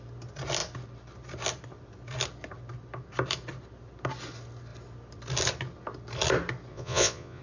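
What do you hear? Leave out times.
Chef's knife chopping potatoes and carrots on a plastic cutting board: sharp taps of the blade striking the board at an uneven pace.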